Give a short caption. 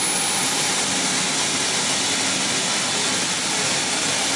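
KingTech K-310 model jet turbine running in a giant-scale RC BAE Hawk: a steady rush under a high whine.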